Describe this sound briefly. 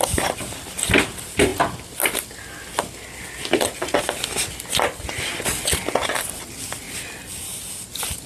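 Hard slime being kneaded and squished by hand while soap is worked in to soften it, giving irregular sharp clicks and pops.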